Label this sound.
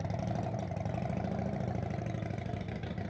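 motorcycle engine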